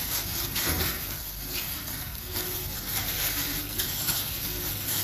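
Plastic-gloved hands rubbing and turning raw chicken pieces in a bowl, a faint wet squishing with crinkling of the thin glove plastic.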